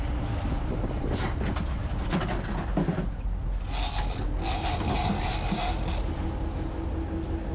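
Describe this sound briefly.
Sportfishing boat's engine running steadily, with wind on the microphone.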